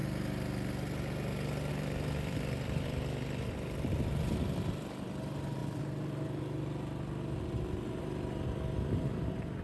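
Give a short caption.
Prime Mover LS70 skid steer loader's engine running steadily as the machine drives and turns.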